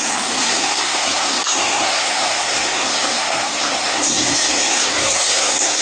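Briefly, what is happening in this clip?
Marinated chicken 65 pieces deep-frying in hot oil: a steady sizzle with sharp pops now and then, slowly getting a little quieter.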